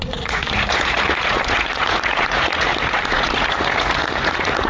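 Audience applauding: many people clapping at once, breaking out suddenly and holding steady.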